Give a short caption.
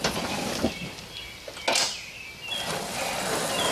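A homemade electric lawn tractor's drive motor running with a steady hum as it pushes into an old wooden cabinet.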